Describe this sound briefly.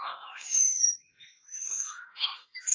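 Baby macaque crying: a string of high-pitched squeals alternating with lower, raspier whimpers, with short pauses between them.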